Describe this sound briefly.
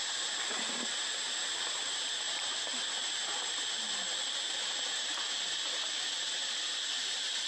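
Steady high-pitched hiss with a constant thin whine above it.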